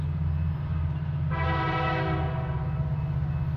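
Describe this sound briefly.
Air horn of an approaching Norfolk Southern SD70ACU diesel locomotive sounding a series of blasts, short and long, the last one held long. Under the horn the low rumble of the diesel engines grows steadily louder as the train nears.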